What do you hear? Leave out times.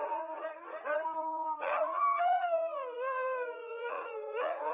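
Two huskies howling together, long overlapping howls that slide up and down in pitch.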